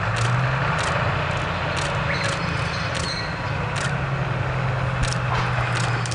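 Kominato Railway KiHa 200 series diesel railcar pulling away from a station, its diesel engine running with a steady low drone, with scattered sharp clicks over it.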